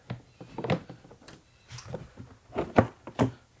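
Tesla Model Y's plastic HEPA filter cover plate knocking and tapping against the surrounding trim as it is worked loose and lifted out: a run of short knocks, the loudest about three seconds in.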